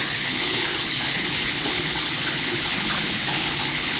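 A steady, even hiss with no distinct sounds in it.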